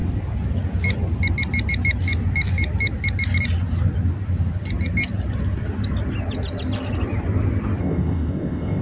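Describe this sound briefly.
Minelab Go-Find 44 metal detector beeping in short runs of quick beeps as it is held over a metal target in a dug hole, over a steady low rumble.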